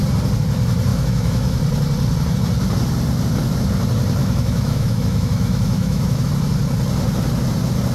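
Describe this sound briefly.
Top Fuel dragster's supercharged, nitromethane-burning Hemi V8 running at idle in a pre-race warm-up, loud and steady with no revving.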